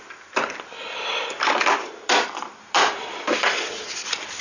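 Small cardboard boxes of e-liquid bottles being set down and shuffled on a wooden tabletop: about half a dozen sharp knocks and taps with light scraping in between.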